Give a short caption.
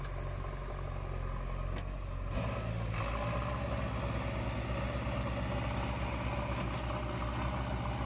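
JCB 3DX backhoe loader's diesel engine running steadily while the backhoe arm digs.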